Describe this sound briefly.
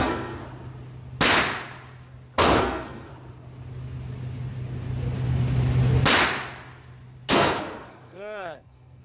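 Six semi-automatic pistol shots fired one at a time at uneven intervals, each a sharp crack that echoes off the walls of an indoor range. Under the shots runs a steady low hum, and a brief pitched sound comes between the fifth and sixth shots.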